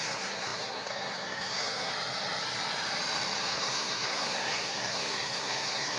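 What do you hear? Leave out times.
Gas blowtorch burning with a steady rushing hiss as its flame is played over a wooden beehive box, scorching the wood to clean it.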